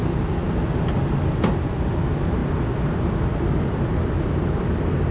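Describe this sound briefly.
Steady low drone and rumble of running rooftop HVAC machinery.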